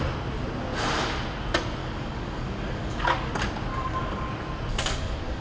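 Car assembly-line ambience: a steady low hum with scattered sharp clicks and clunks of parts being fitted to a car's dash frame, and a faint steady beep lasting about a second near the middle.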